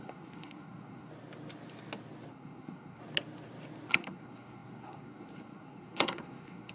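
Hand pop-rivet gun setting a rivet through the torsion assembly's end cap into the aluminium awning roller tube: a series of sharp metallic clicks as the handles are squeezed, the loudest two near the end.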